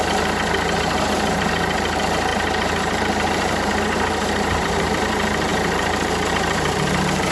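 Renault K9K 1.5 dCi four-cylinder turbodiesel idling steadily.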